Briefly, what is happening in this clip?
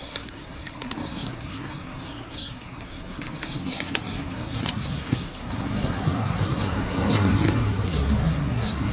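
Small birds chirping in many quick, short, high calls, over a low rumbling noise that swells and fades.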